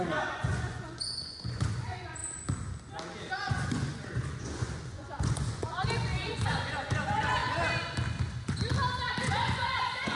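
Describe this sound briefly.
A basketball being dribbled on a hardwood-style gym floor, with sneakers giving short high squeaks now and then, amid players' voices.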